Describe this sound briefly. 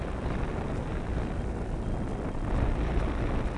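Wind rushing over the onboard camera of an electric E-flite Apprentice RC trainer plane in flight, with the steady hum of its motor and propeller.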